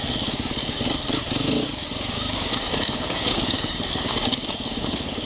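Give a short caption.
Off-road motorcycle engine running under way, heard close up from a camera on the bike.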